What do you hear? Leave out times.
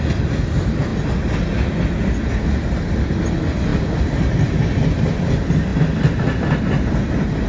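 Freight cars of a slow-moving mixed freight train rolling past: a steady, continuous rumble of steel wheels on the rails.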